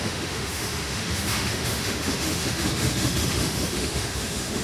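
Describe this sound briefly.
Freight train cars rolling past, steel wheels clacking on the rails with scattered sharp clicks.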